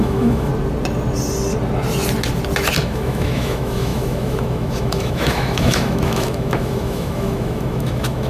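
Tarot cards being flipped through by hand and laid down on a table: quiet cardstock slides and taps, in small clusters, over a low steady hum.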